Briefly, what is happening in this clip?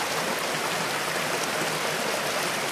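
Small mountain brook running over rocks: a steady rush of flowing water.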